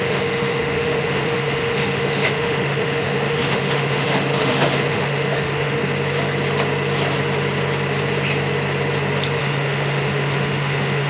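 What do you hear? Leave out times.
Steady hum of machinery running at a constant pitch, with a few short sharp clinks from tool work at the tank.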